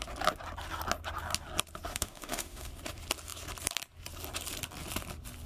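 Clear plastic shrink wrap being torn and peeled off a cardboard product box, crinkling and crackling irregularly, with a brief lull about three and a half seconds in.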